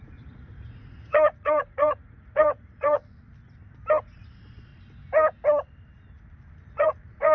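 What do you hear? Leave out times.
Beagle barking on a scent trail.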